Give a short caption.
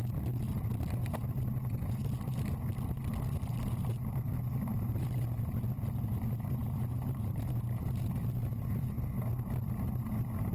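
Steady, loud rumble of wind buffeting and road vibration on a GoPro mounted on a road bicycle riding at race speed, with no break or change.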